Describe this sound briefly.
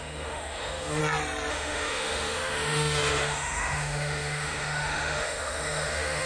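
Lynx Oxy 2 micro RC helicopter flying: the electric motor whine and rotor buzz run steadily and swell louder several times as it manoeuvres, with the pitch briefly dipping and recovering at the loudest swells.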